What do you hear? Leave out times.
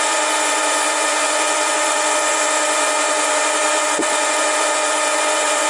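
Boxford metal lathe running steadily while a twist drill in the tailstock bores into a spinning brass bar held in the chuck. The sound is a steady hum of several pitches.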